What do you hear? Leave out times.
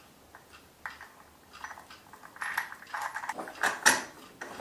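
Small brass lamp fittings clicking, tapping and scraping as they are handled and fitted together on the lamp wire.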